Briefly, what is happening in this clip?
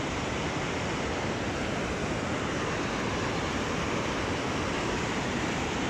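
River water rushing over rocky rapids: a steady, even hiss with no breaks.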